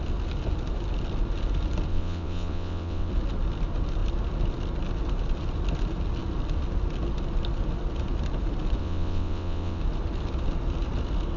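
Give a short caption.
Car driving on a wet road, heard from inside the cabin: a steady, low rumble of engine and tyre noise.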